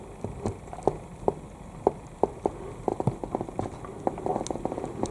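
Model railway train rolling slowly on the track, its wheels clicking irregularly over the rail joints, with a faint steady hum underneath.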